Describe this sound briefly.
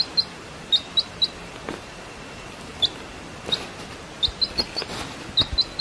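A baby chick peeping.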